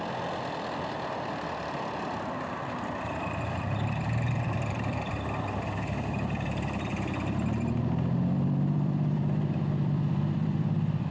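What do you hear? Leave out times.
Military vehicle convoy driving past.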